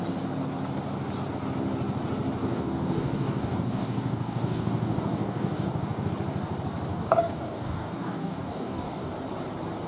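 A steady low mechanical hum, like a motor running, with one sharp click about seven seconds in.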